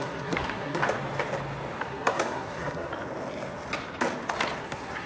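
Skateboard wheels rolling on pavement, with several sharp clacks of the board.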